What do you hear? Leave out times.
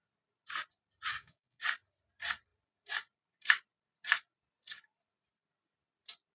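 Knife slicing a red onion on a plastic cutting board.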